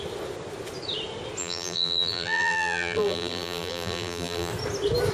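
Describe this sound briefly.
Wild songbirds chirping and singing, with short whistled notes scattered over a steady background hum.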